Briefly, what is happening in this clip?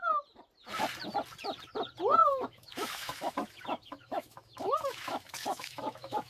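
Hens clucking, with a few separate arching calls that rise and fall in pitch.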